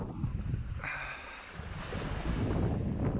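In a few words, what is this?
ocean waves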